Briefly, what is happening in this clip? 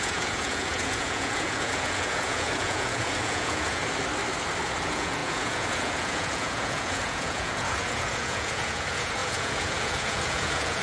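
Lionel O-27 Alco diesel model train running on three-rail track: a steady rolling hiss of motor and wheels, with fine clicking as it goes over the rail joints.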